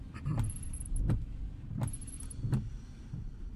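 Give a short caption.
Car windscreen wipers clearing rain from the glass.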